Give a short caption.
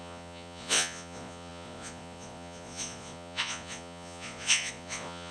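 Metal paintball barrel sizer inserts clinking and tapping against one another as a handful is gathered up.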